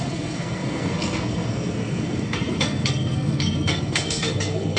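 Light metallic clinks and taps from a motorcycle crankshaft and connecting rod being handled on a crankshaft stand, coming in a quick irregular run from about halfway in, some with a short ring. A steady low hum sits underneath.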